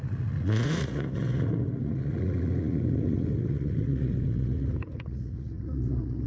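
A 2015 Ford Mustang GT's 5.0 V8 through an aftermarket, non-stock exhaust, blipped once about half a second in, rising and falling back, then idling steadily.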